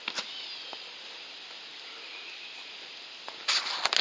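Steady outdoor background hiss with a few faint clicks and a brief faint chirp early on; a loud burst of rustling noise begins near the end.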